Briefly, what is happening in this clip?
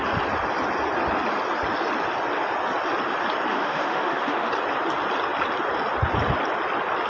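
Floodwater of a wide, muddy river rushing steadily, with a few short low thumps.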